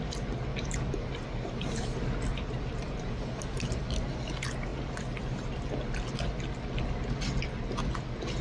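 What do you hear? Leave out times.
Close-up chewing of soft macaroni and cheese, with scattered small wet clicks and smacks of the mouth and plastic fork, over a steady low hum.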